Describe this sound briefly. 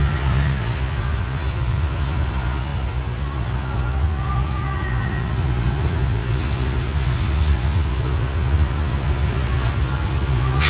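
A steady low rumble.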